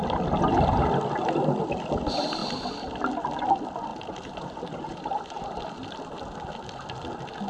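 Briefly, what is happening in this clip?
Scuba diver breathing through a regulator underwater: a brief hiss on each inhale.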